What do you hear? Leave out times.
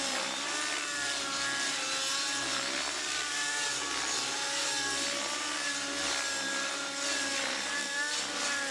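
Outrage Velocity radio-controlled helicopter's glow-fuel engine and rotor running hard through aerobatic flying. The pitch keeps swinging up and down as the manoeuvres change the load.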